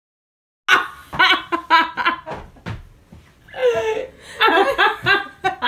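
A young woman laughing loudly and helplessly in two long runs of rapid bursts. It begins after about a second and a half of dead silence.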